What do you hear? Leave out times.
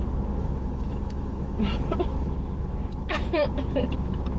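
Steady low rumble of a parked car's engine idling, heard inside the cabin.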